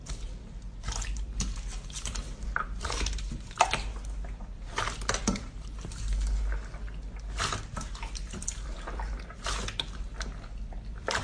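Sticky, wet crackles, clicks and squishes as a thick, gooey substance such as honey or slime is pressed, stirred and pulled apart, coming irregularly.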